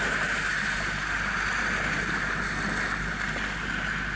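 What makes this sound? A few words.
ocean waves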